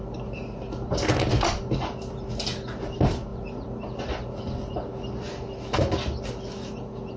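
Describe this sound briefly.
Inside a quail incubator: a steady hum of the incubator fan.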